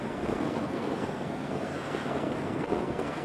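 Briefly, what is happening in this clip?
Motorbike riding at a steady speed: wind buffeting the microphone over a steady engine hum.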